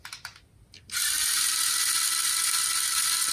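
Small retraction motor of a NECA 1989 Batman grapnel launcher replica whirring steadily, after a few light clicks, starting a little under halfway in. The string is not retracting, which the owner takes for a broken mechanism.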